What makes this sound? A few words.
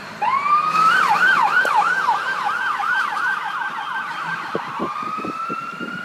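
siren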